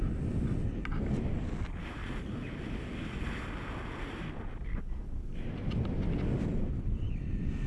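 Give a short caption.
Rushing airflow of a paraglider in flight buffeting the camera microphone.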